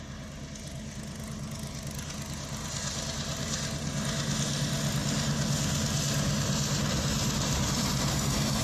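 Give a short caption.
Diesel locomotive hauling a passenger train across a steel girder bridge.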